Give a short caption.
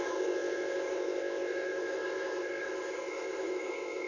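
Pennsylvania Railroad three-chime steam whistle blown on a steam locomotive, sounding a steady three-note chord.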